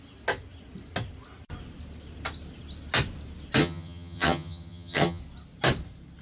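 A hand tool striking over and over at a steady pace, about one blow every two-thirds of a second: three fainter blows, then five louder ones. A steady high insect buzz runs behind.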